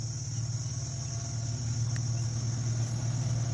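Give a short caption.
Indian Railways WDP4D diesel locomotive accelerating toward the listener under heavy load.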